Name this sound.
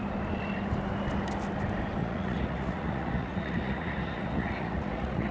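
diesel locomotive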